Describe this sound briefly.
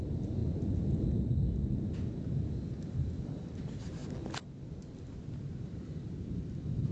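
Thunder rumbling low and continuously during a lightning storm.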